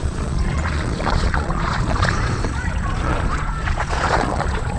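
Creek water sloshing and lapping while a hooked fish is held on a rod, with scattered light clicks and knocks of tackle handling over a low steady rumble.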